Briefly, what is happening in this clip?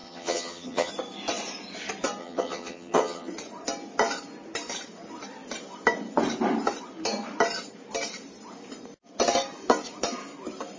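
Metal spatula scraping and clinking against a steel frying pan, stirring dry whole spices (cumin, fennel, fenugreek, coriander and mustard seeds) as they are dry-roasted.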